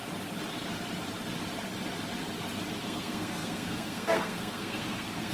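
Steady low mechanical hum, with one short sound about four seconds in.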